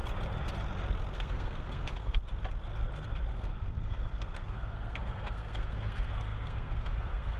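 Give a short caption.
Tractor engine running steadily under load in the field.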